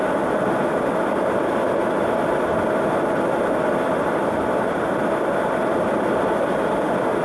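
Steady road noise of a car cruising on a concrete highway, heard from inside the cabin: even tyre roar on the pavement with the engine's hum beneath it.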